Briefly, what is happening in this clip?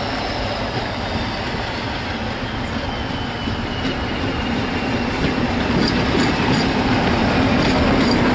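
Class 47 diesel locomotive hauling passenger coaches past, its engine giving a steady low drone that swells as the train draws level.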